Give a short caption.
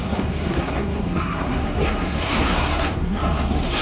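Freight train of covered hopper cars rolling past with a steady low rumble and steel wheels clicking over the rail joints.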